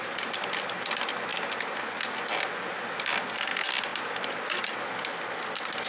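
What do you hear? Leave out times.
Hard plastic parts of a Robots in Disguise Optimus Prime transforming toy clicking and scraping as its arm and joints are moved by hand.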